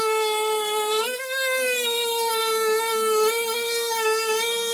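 DeWalt oscillating multi-tool running under load as its blade cuts along the edge of a boat floor where it meets the hull side. The tool gives a steady, high-pitched buzz, and its pitch steps up briefly about one and a half seconds in.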